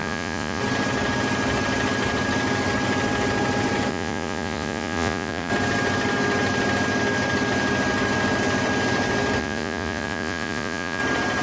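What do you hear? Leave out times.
Multipurpose grinding mill running steadily while grinding coffee beans, a constant machine drone with a steady high whine over it.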